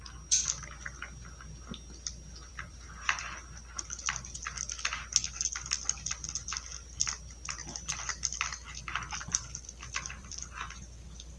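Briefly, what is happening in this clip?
A dog eating from a plastic bowl: faint, irregular clicks and crunches of chewing.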